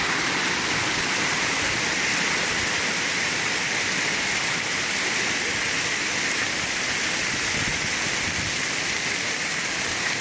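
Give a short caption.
Fountain water jets splashing, a steady rushing hiss of falling water.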